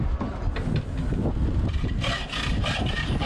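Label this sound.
hacksaw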